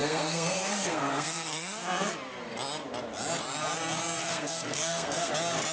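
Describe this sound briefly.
Several 1/5-scale gas RC trucks' small two-stroke engines revving, their overlapping pitches rising and falling in waves as the trucks throttle up and back off.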